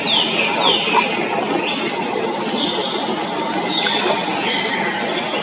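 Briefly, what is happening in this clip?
Small birds singing at dusk.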